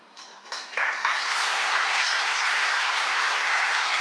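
Audience applauding, starting about a second in and then holding loud and steady.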